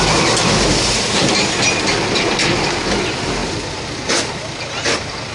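Heavy earthmoving machinery at work: a steady mechanical hiss and rumble broken by several irregular sharp clanks and knocks, the loudest one late on.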